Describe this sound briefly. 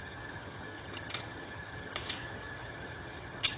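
Mustard seeds popping in hot oil in a nonstick kadhai.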